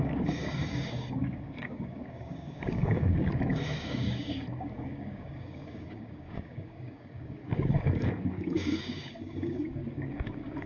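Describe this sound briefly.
Scuba diver's regulator exhaling underwater.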